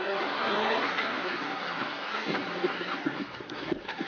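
Mini Cooper rally car's engine running hard, heard from inside the cabin. It is loudest about a second in and eases slightly after, with a sharp click near the end.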